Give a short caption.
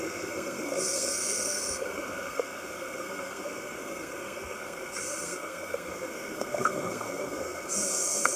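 Gas bubbling out of a shallow-sea hydrothermal vent, heard underwater as a steady rush of rising bubbles.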